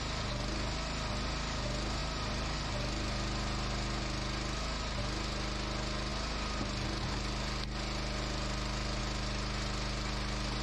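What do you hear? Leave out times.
Small gas engine of a hydraulic log splitter running steadily, its note dipping and recovering a few times as the splitter is loaded. A few faint knocks of wood are heard over it.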